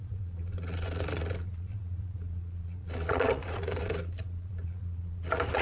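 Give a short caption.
A Java sparrow splashing in a covered plastic bird bath: about ten short bouts of wing-fluttering in the water.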